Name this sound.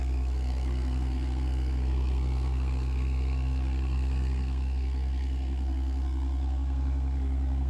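forklift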